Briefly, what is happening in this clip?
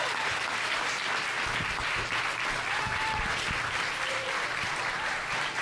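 Comedy-club audience applauding, the clapping slowly fading away.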